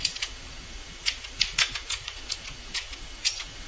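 Computer keyboard keystrokes: a short command typed at an irregular pace and entered, heard as separate sharp clicks over a steady low hum.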